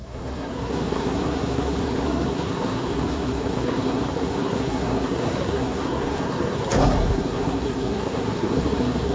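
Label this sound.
engine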